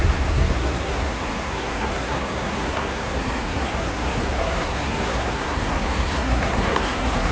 Rain Fading storm in a Yard
Heavy storm with thunderclaps that fades. This is the stereo version of a DMS recording
weather, Yard, thunderstorm, rain, lightning, storm, thunder, field-recording, Fading